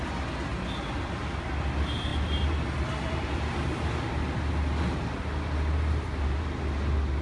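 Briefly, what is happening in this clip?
Busy street traffic: buses, trucks, cars and auto-rickshaws running past in a steady mixed noise.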